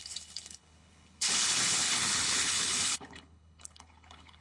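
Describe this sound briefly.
Garlic and seeds crackling and sizzling in hot oil in a kadai.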